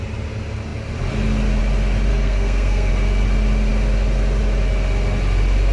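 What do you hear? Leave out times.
Hydraulic excavator's diesel engine and hydraulics heard from inside the cab, working under load as the boom and bucket dig and lift.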